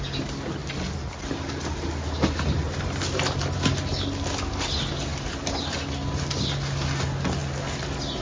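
Birds calling, with short high chirps every second or so over a low steady hum.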